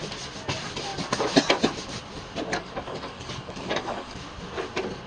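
Scattered knocks, clicks and clatter of tools and parts being handled, with a busier run of taps about one to one and a half seconds in.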